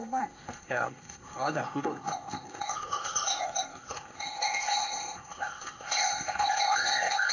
Patmos, Vagia, Griechenland - Alphütte
Mutter und Sohn beim Melken von Ziegen.
Juni 2002
Kampos, Greece, 6 June, 10:00